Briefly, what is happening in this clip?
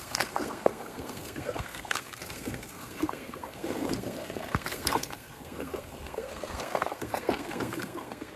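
Wild rice being knocked from a canoe: wooden knocking sticks swishing through and tapping the rice stalks, with the stalks rustling and grain dropping into the hull. The sound comes as irregular sharp clicks and swishes, a few louder taps standing out.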